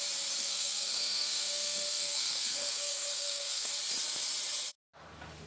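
Angle grinder with a thin abrasive disc grinding a weld on a steel square-tube frame: a loud, steady hiss of disc on metal with a faint whine, stopping abruptly about four and a half seconds in.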